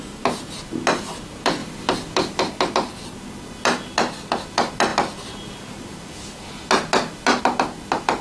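Pen tapping and clicking against a writing board while drawing: sharp short clicks in uneven clusters, with a pause of about two seconds past the middle.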